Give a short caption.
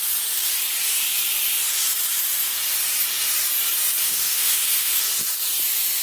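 Angle grinder grinding down the welded, closed end of a 2-inch schedule 40 steel pipe.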